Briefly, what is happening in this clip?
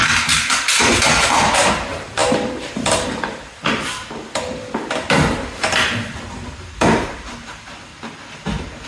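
Handling and workshop noises.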